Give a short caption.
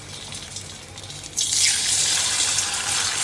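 Hot oil in a steel pan hissing lightly.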